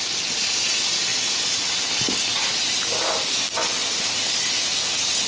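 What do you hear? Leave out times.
An Italian Greyhound and a Bengal cat play-fighting on carpet: scattered short animal noises and scuffles, with a few brief calls, over a steady hiss.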